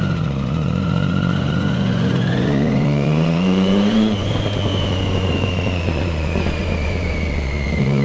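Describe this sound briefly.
Triumph Street Triple 675R's inline three-cylinder engine under way.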